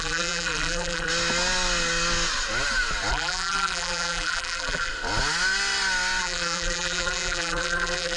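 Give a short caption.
Two-stroke gas chainsaw cutting through the fibrous frond bases of a Mexican fan palm. Its engine pitch sags and recovers as the chain bites, and the throttle drops back briefly several times between cuts.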